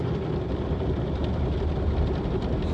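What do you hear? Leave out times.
Automatic car wash heard from inside the car: a steady low rumble of water and cloth brushes working over the windshield and roof, with a constant hum from the wash machinery.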